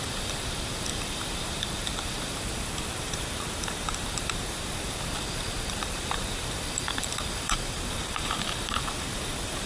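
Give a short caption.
Underwater recording: a faint steady hiss with scattered sharp clicks, about a dozen of them.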